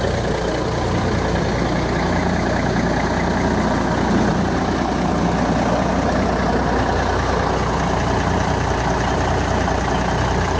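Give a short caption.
Drill rig carrier truck's Cummins 350 Small Cam diesel idling steadily.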